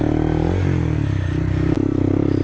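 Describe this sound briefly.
Single-cylinder dual-sport motorcycle engine running steadily under way on a dirt trail.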